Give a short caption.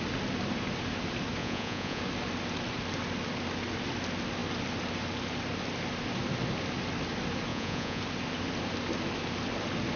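Steady rain falling.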